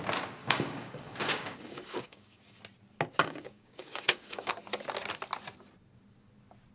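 Paper gift bag rustling, then tissue paper crinkling in short bursts as a shoe box is opened and the wrapping folded back.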